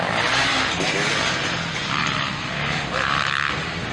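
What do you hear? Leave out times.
Several motocross dirt bikes racing, their engines revving up and falling back again and again as the riders accelerate, shift and brake through the corners and pass by.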